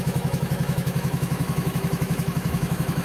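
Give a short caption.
Outrigger boat's engine running steadily at speed, a loud, fast, even chugging pulse.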